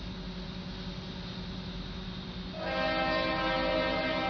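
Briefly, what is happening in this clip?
Leslie RS5T five-chime locomotive horn sounding the grade-crossing signal.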